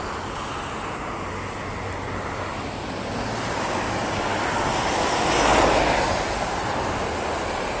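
Steady hiss of rain and wet road, with a vehicle swishing past on the wet road, swelling to its loudest about five and a half seconds in and fading away.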